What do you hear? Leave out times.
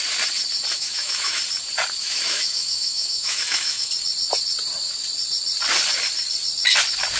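Insects chirping in a high, pulsing trill.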